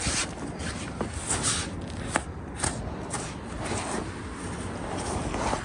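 Knife slicing through a deer's hide as it is skinned, the skin rasping away from the carcass in short, repeated strokes, with a few sharp clicks.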